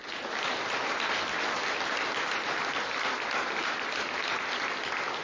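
Audience applauding steadily after a talk ends, a dense patter of many hands clapping that starts all at once.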